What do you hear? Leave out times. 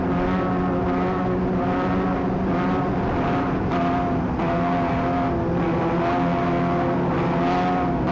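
Sport motorcycle engines running at steady high revs at freeway speed.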